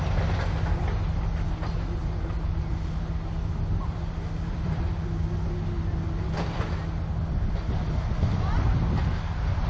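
Wind buffeting the microphone as a steady low rumble, with one light tap of a putter striking a golf ball partway through.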